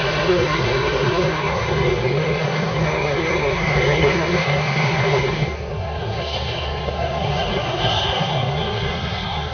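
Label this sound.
jet airliner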